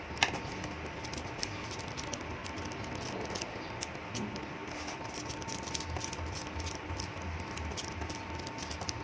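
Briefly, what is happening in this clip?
Small magnetic balls faintly clicking and ticking as fingers pull them apart and snap them together into a chain.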